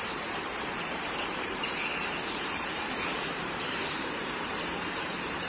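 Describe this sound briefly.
Steady, even rushing noise of water.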